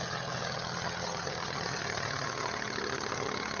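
Vintage farm tractor engine running steadily under load as it pulls a trailer up a hill.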